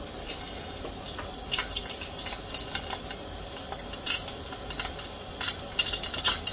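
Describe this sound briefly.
Breaded plantain rolls lowered into hot oil in a saucepan and frying.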